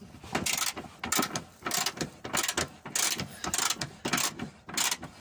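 Hand ratchet wrench clicking as it works a nut on the spare-wheel carrier bracket of a VW T5 Transporter, in short runs of clicks about twice a second as the handle is swung back and forth.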